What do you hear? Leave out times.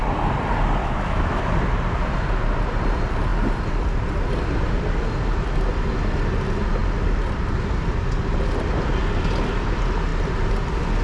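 City street traffic heard from a moving motorcycle: a steady low engine and road rumble.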